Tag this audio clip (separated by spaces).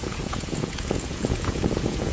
crackling fireplace crackle flame burning sparks fire chimney